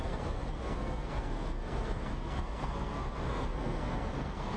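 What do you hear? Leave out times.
Steady, loud rush of wind and propeller-engine noise through the open door of a small jump plane in flight.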